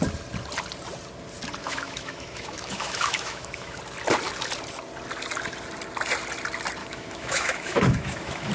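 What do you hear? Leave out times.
Water splashing as a large hooked fish thrashes at the surface beside a boat, over a steady low hum from the boat.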